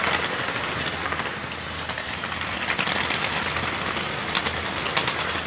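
A dense, continuous barrage of fireworks crackling and popping, with a few sharper bangs standing out about two and a half and four and a half seconds in.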